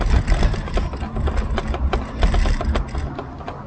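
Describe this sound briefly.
Tern HSD bike rattling as it rides over a rough path, with its tyres rumbling underneath, as picked up by a camera mounted on the handlebars.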